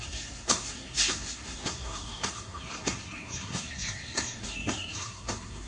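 Puppies suckling at their mother's teats: a run of short, wet sucking and smacking clicks, irregular at about two to three a second.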